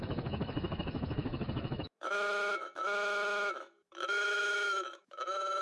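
A helicopter's rotor chop in a muffled, lo-fi edit, cutting off suddenly about two seconds in. Then a vehicle horn sounds in four short honks, each under a second long, the last still going at the end.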